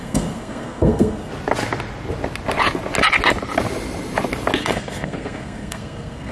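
Handling noise of a handheld camera being moved and turned around: scattered rustles and knocks, with a low thump about half a second in and a louder rustle around three seconds in.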